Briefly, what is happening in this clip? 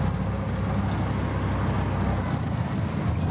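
Three-wheeler auto rickshaw's engine running steadily under way, heard from inside its passenger cabin along with the road noise.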